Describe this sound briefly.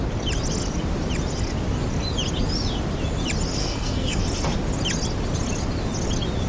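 Songbird nestlings begging to be fed.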